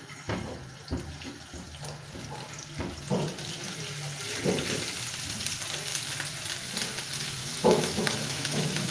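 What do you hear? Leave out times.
Garlic frying in hot oil in a nonstick pan, stirred with a silicone spatula.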